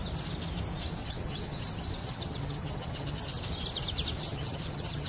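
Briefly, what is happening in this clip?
Steady high-pitched insect chorus, with short bird chirps breaking in over it in a few scattered clusters.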